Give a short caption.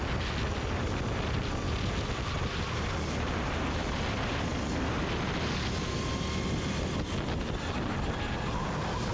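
Sodi rental kart's engine running hard at racing speed, recorded onboard: a loud, steady engine noise whose pitch rises and falls as the kart accelerates and slows through the corners.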